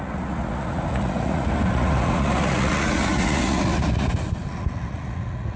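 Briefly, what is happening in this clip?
A VDL tandem-axle coach approaching, passing close by and pulling away on a snowy road, with engine and tyre noise.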